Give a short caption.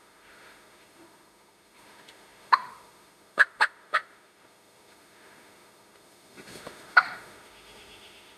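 Eastern wild turkey gobbler gobbling. There are loud, short calls: one.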